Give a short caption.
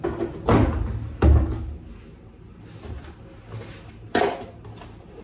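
Plastic detergent and fabric-softener bottles being picked up, handled and set down on a hard countertop. A series of separate knocks and thunks.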